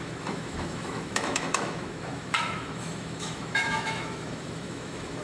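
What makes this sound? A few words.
tongs and pan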